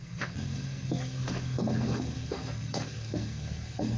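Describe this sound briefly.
Spatula stirring chopped onion and garlic in a nonstick pan, with about a dozen sharp, irregular clicks as it knocks and scrapes against the pan, over a faint sizzle of the oil. A steady low hum runs underneath.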